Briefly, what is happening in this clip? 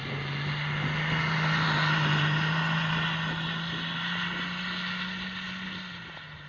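Nissan Patrol GR Y60's 2.8 straight-six turbodiesel pulling hard as the 4x4 drifts through snow.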